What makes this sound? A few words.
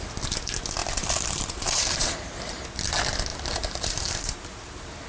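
card pack wrapper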